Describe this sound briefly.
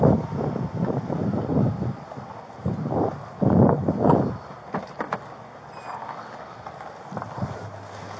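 Footsteps and clothing rubbing against a body-worn camera as the wearer walks.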